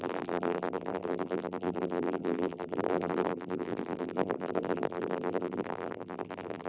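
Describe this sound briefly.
Wind rushing and buffeting over the microphone in steady gusts, a dense rushing noise with no clear tones.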